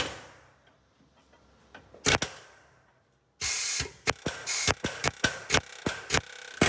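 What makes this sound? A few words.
air hammer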